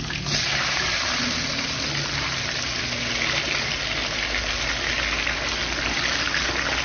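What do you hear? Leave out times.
Flour-dusted red snapper frying in a pan of hot oil.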